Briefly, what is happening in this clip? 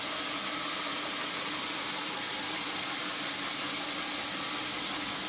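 Band sawmill running steadily, its blade cutting lengthwise through a teak slab: a loud, even hiss over a constant motor hum, with no pauses.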